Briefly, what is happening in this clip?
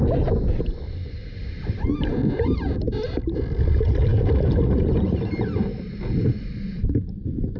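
Underwater noise picked up by a submerged camera beneath a catamaran hull: a steady low rumble of moving water.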